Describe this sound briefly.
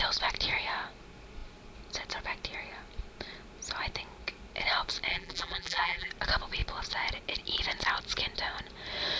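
Whispered speech: a woman talking continuously in a whisper, with short pauses between phrases.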